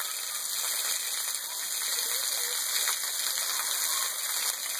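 Thin waterfall spilling off a rock overhang, its water falling in streams and droplets and splattering onto a wet rock floor: a steady, even splashing hiss.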